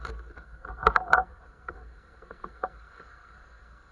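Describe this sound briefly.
Handling noise from an action camera mounted on a speargun as it is carried into the surf: irregular clusters of sharp knocks and clicks over a low rumble, muffled, with little treble.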